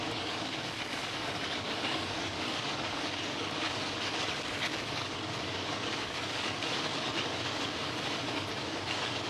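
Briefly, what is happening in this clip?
A vehicle running steadily: a constant engine and road rumble that holds the same pitch and speed throughout.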